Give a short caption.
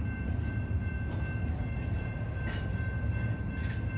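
BNSF intermodal freight train rolling past: a steady heavy rumble of the cars, with scattered sharp clicks from the wheels and a steady high whine held throughout.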